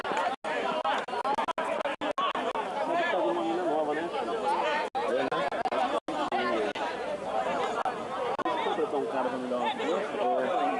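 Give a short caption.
Indistinct chatter of several people talking over one another, with no words clear and no other sound standing out. The sound is cut by many brief dropouts.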